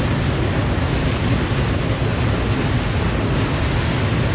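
Small waterfall pouring into a rock pool: a steady rushing of falling water, with a deep rumble underneath.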